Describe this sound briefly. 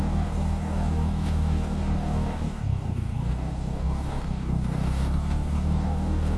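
Single-cylinder two-wheeler engine running while riding.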